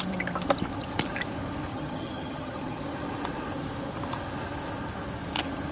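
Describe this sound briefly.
Water trickling and splashing lightly in a small, shallow dug pool where trapped catfish flick at the surface.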